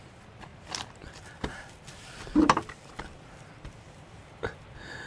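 A distressed man's sobs and catches of breath, the strongest about two and a half seconds in, with a few small clicks and knocks as he moves.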